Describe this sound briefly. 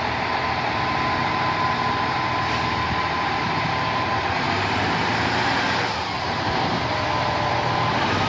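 Diesel engine of a fire department aerial ladder truck pulling out and driving off.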